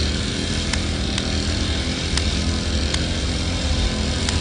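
A small motor running steadily with a low hum, with a few sharp clicks scattered through it.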